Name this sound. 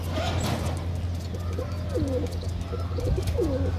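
pigeon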